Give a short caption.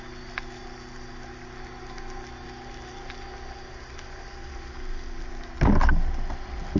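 Underwater.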